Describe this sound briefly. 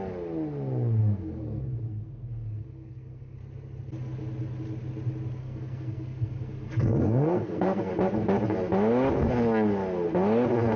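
Toyota Land Cruiser 80's 1FZ-FE 4.5-litre straight-six petrol engine free-revved in neutral.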